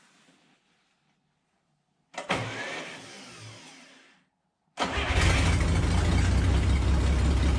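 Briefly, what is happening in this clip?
Old Yale forklift's engine test-started with the key.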